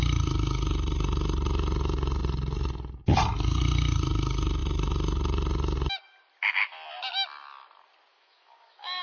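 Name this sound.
tiger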